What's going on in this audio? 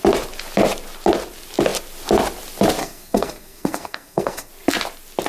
footsteps shoes walk hard floor stone patio nice
recorded with Sony PCM-D50, Tascam DAP1 DAT with AT835 stereo mic, or Zoom H2